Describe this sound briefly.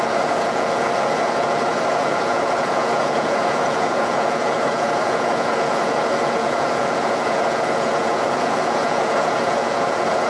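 Milling machine running steadily with a boring bar in its spindle, boring out a valve-port bowl in a cast-iron Cummins 5.9 cylinder head. The machine drone holds level throughout, with several steady tones.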